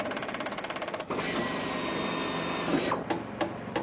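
A hand-held power tool worked on a metal aircraft panel: a fast, even rattle for just over a second, then a steadier rushing run for about two seconds, then a few clicks.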